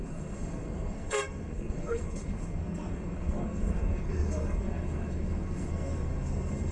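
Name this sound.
bus engine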